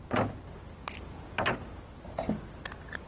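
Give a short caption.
A series of knocks and clatters as a glass pan lid and a silicone spatula are handled on a car's sheet-metal roof.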